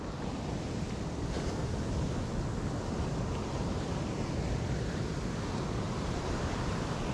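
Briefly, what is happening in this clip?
Rough sea: waves and surf washing around a small kayak, with wind buffeting the microphone in a steady rush.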